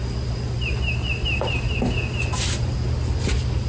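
A bird calling a quick run of about eight short, high, evenly spaced notes about a second in, over a low steady background hum, with a couple of faint clicks.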